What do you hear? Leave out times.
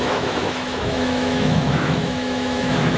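Pressure washer spraying water onto a car's hood and windshield: a steady hiss of spray with a steady hum underneath.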